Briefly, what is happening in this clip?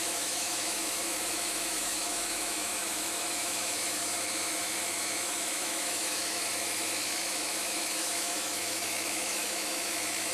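Electric dog-grooming clippers with a comb attachment running steadily as they trim through a dog's coat: an even motor whir with a hiss over it.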